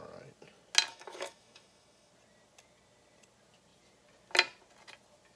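Sharp clicks of a disposable lighter being struck: two close together about a second in and one more near the end, after a brief rustle of hands on paracord at the start.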